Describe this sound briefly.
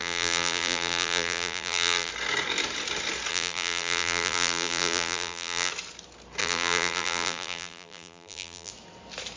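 Refrigerator door dispenser running on crushed ice.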